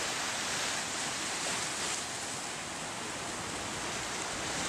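Sea water washing at the shore, a steady even hiss with no distinct breaks or splashes.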